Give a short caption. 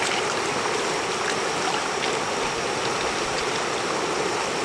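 Steady rushing noise like running water.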